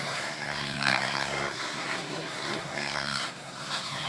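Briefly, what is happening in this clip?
SAB Goblin 700 radio-controlled helicopter flying 3D aerobatics: the main rotor blades whoosh and the drive whines, the pitch sweeping up and down as it flips and manoeuvres.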